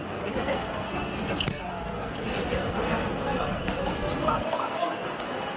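A football being kicked and bouncing on a hard outdoor court, the loudest a single sharp thud about one and a half seconds in, with players' shouts over a steady background din.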